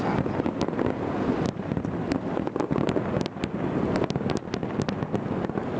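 Fireworks display with many shells bursting, heard as a steady rumble dotted with sharp pops and crackles.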